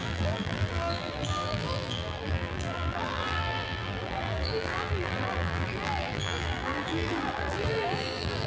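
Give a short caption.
Live basketball game sound in a gym: a ball dribbling and bouncing on the hardwood, with players' and spectators' voices echoing in the hall.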